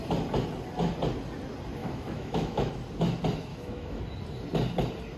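JR E231 series 0 electric commuter train departing, its wheels clacking over a rail joint in quick pairs as each car rolls past over a steady rumble. The last pair of clacks comes near the end, as the final car goes by.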